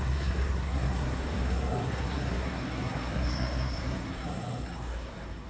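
Steady city street traffic rumble with a low engine drone from passing and idling vehicles, fading down near the end.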